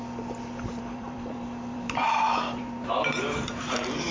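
Spoons and chopsticks clinking against bowls and dishes on a table, with a sharp click and a louder clatter about two seconds in, then a run of small clinks.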